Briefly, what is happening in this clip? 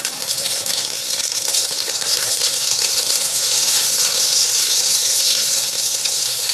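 Ribeye steak sizzling in melted butter in a frying pan: a steady hiss as the butter is spooned over the meat to baste it.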